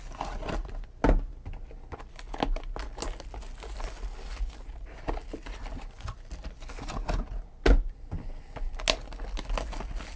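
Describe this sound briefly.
Plastic shrink wrap being torn off a sealed trading-card box and crinkled in the hands.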